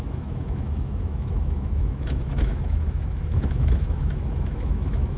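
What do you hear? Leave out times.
Steady low rumble of a car driving, its engine and tyre noise heard from inside the cabin, with a few faint clicks.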